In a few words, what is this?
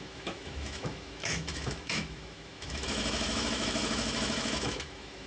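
sewing machine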